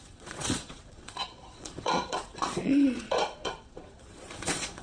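Clear plastic trifle containers and their lids knocking and clattering as they are handled and set down: several separate sharp knocks, the loudest a little under two seconds in.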